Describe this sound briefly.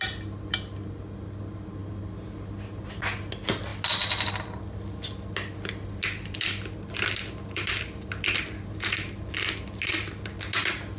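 A knife clinks against a glass plate as a boiled egg is cut.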